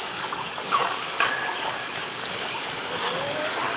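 A few short, soft animal calls over faint outdoor background, with light clicks; about two and a half seconds in, one call slowly rises in pitch.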